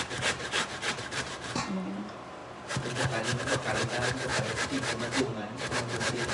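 Peeled cassava root grated by hand on a stainless-steel box grater: quick rasping strokes, about four a second, with a pause of about a second near the start and a shorter one midway.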